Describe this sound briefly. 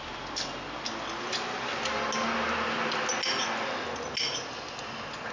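Metal fork clinking and scraping against a ceramic plate while stirring saucy noodles.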